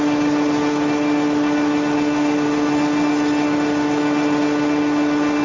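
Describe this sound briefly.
Thread rolling machine running with a steady electric hum made of several held tones over a light hiss, as its grooved dies roll a thread onto a steel bar under coolant.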